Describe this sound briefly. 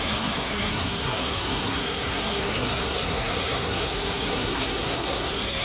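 Airbus A380's Rolls-Royce Trent 900 jet engines running at taxi thrust as the airliner rolls past close by.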